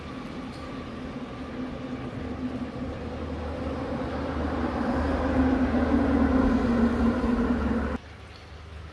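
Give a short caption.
Road traffic.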